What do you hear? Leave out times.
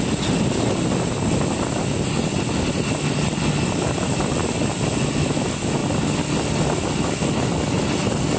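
Steady wind rush buffeting the microphone of a moving motorcycle, with the motorcycle's engine and road noise running underneath, unbroken and even.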